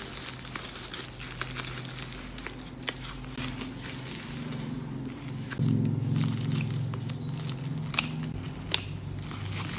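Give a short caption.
Scissors snipping through a taped plastic mailer and its bubble wrap, with the plastic crinkling, rustling and crackling as it is handled and torn open.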